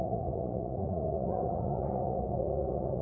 Record by: Alexandros Hadjitimotheou